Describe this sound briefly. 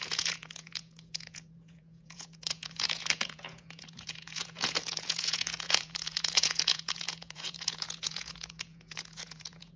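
Crinkly plastic lollipop wrapper being handled and torn open.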